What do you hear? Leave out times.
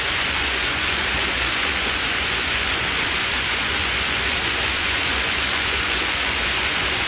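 Small ribbon waterfall, about 10 m high, falling and splashing down terraced rock ledges: a steady hiss of falling water with no breaks.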